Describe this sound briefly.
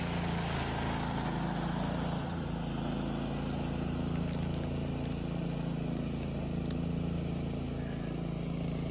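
Walk-behind DR Field & Brush Mower engine running steadily at working speed.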